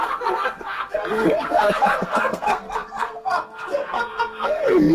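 Two men laughing together in irregular, broken bursts.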